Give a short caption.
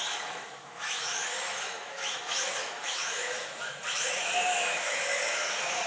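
Electric motor of a 1/18-scale Team Associated RC18R RC car whining as it drifts, its pitch rising and falling over and over as the throttle is blipped, with short gaps when it is let off. Its tyres slide on the concrete floor.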